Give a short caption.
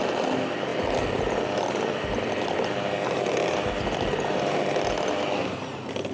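Electric hand mixer running, its beaters churning through a dry, crumbly mix of butter, brown sugar and flour in a glass bowl.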